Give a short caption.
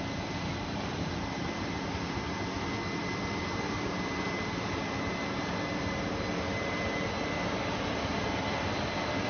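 Case IH 8230 Axial-Flow combine harvester running while harvesting rice. Its engine and threshing machinery make a loud, steady noise with a constant high whine on top.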